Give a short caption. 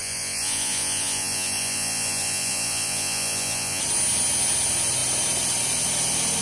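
Cordless drill boring a 5/32-inch hole through a plastic car bumper cover.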